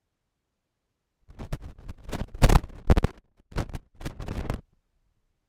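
Loud, irregular crackling noise on the cockpit audio feed, starting about one and a half seconds in and lasting about three seconds, after dead silence.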